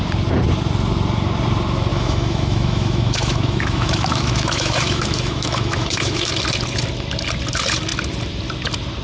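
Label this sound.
fish splashing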